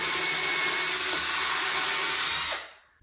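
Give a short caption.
Cordless drill running under load, driving screws into wooden bed slats.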